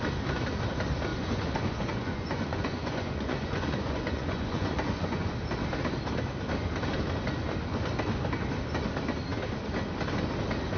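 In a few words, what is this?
freight train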